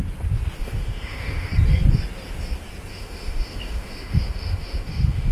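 An insect chirping in an even, high-pitched pulsed rhythm, about four to five chirps a second, starting a little over half a second in. Soft footsteps on stone paving sound underneath.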